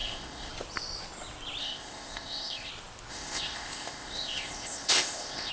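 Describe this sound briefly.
An arrow shot from a compound bow.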